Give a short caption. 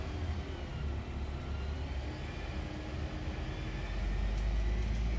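Inside a Scania Citywide II LF city bus under way: the low rumble of its compressed-natural-gas engine, swelling as the bus accelerates, with a drivetrain whine that rises and falls in pitch several times as the speed changes, and a few faint clicks.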